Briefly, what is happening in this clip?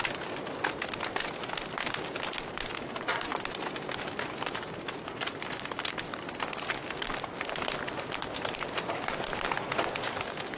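Wood fire crackling in a wood stove.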